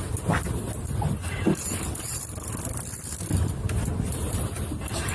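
Steady low rumble of a small boat at sea with wind on the microphone, and a few faint clicks as a spinning reel is cranked against a hooked cobia.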